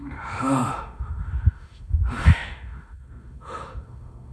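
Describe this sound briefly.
A man breathing hard through his mouth in a series of about six sighs and huffs.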